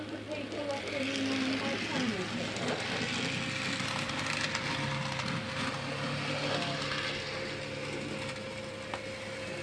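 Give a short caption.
Dapol N gauge Schools class model steam locomotive running under DC power on a test run after repair: its small electric motor whirrs steadily, with the wheels running on the rails.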